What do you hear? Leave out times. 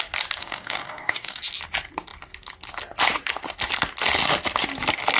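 Foil wrapper of a Mosaic basketball card pack being torn open and crinkled in gloved hands.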